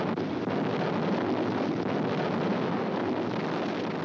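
Steady, dense rumbling roar with no separate blasts, easing a little near the end: a battle-rumble soundscape.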